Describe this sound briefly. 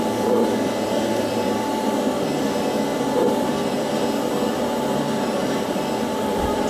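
TIG welding arc on stainless steel burning steadily: an even hiss with faint steady tones and a couple of brief swells as the bead is laid.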